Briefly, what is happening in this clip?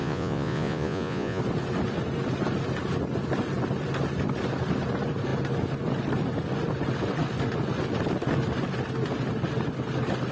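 Express bus on the move: steady engine hum and road noise.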